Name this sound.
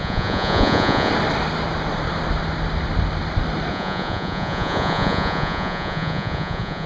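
waves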